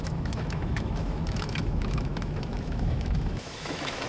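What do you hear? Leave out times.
Wind-driven rain ticking and pattering on a car, over a low rumble.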